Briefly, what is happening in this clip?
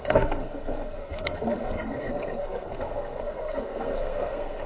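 Muffled underwater sound picked up by a submerged camera: a steady low drone with scattered faint clicks, broken by a few dull knocks.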